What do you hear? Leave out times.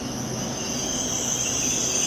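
Hitachi IET train pulling into the platform with its brakes squealing, a high wavering squeal over a steady low hum.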